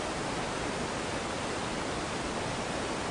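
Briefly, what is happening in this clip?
Steady, even hiss-like noise with no distinct events.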